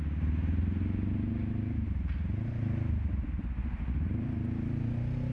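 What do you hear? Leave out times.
Honda CB500X's parallel-twin engine through a LeoVince LV10 slip-on exhaust, heard from a microphone at the exhaust, running at low revs with a deep, bassy note while riding slowly.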